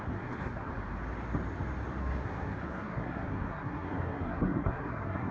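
Distant firework shells bursting as dull bangs, the sharpest about four and a half seconds in, over a steady low rumble of wind and city noise.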